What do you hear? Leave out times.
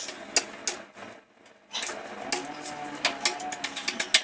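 Kitchen clatter.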